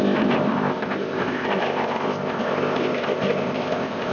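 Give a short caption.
San Francisco cable car line: steady whirring and clatter of the moving haul cable running in the slot beneath the street, with rail noise.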